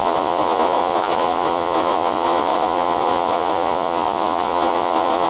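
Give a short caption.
Torch flame burning in a two-brick forge.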